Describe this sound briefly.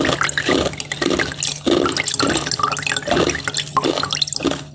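Wet sucking and licking on a plastic-wrapped ball of coloured ice, with a dense run of crackly, clicky mouth sounds and meltwater dripping.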